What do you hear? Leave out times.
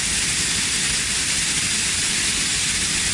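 Steady rushing of a flowing stream.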